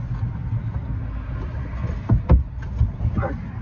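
Heavy hinged bed platform, built from wooden desktops, being lifted open: two sharp knocks close together about halfway through, over a steady low hum.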